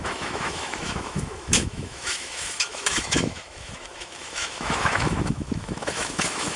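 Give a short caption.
Packed snow crunching and scraping under a person crawling and kneeling inside a dug-out snow cave, with clothing rustle. The sounds are irregular.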